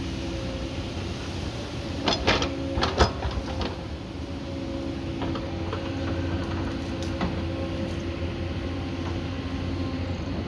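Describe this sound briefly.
Hyundai 220 crawler excavator's diesel engine running steadily under load, with a constant hydraulic drone.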